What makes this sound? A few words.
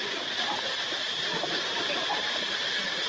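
ambience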